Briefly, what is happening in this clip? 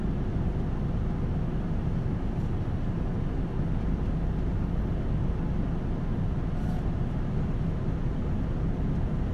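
Nissan Diesel KL-UA272KAM city bus heard from inside the cabin, its diesel engine and drivetrain running steadily with a low, even drone.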